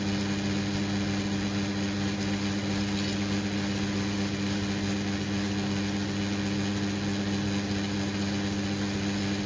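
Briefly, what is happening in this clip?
Metal lathe running steadily with a constant hum, its chuck spinning a pressure-switch outlet fitting while a boring bar bores out the hole.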